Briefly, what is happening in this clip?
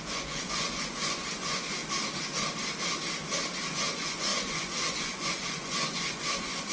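Potato being peeled by hand over a bowl.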